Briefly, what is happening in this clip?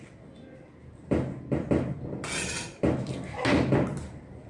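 Metal spoon clinking and scraping against a metal bowl of fried rice while eating: about ten separate short strikes scattered irregularly.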